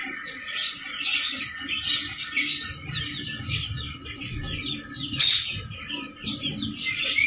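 Baby chicks and ducklings peeping: a steady stream of short, high chirps, with one sharp click about five and a half seconds in.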